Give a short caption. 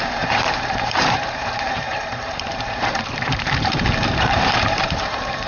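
Mountain bike rolling fast down a dirt forest trail: tyres on dirt and leaves, a steady buzz, and the bike rattling, with many sharp knocks over bumps and roots.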